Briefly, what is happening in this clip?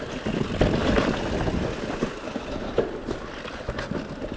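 Mountain bike descending a rough dirt trail: tyres rolling over dirt and stones, with the bike rattling and knocking over bumps in quick, irregular hits.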